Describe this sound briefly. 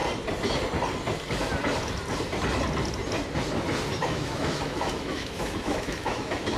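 Indian Railways ICF passenger coaches rolling past over points and rail joints, their wheels clattering steadily as the train enters the station.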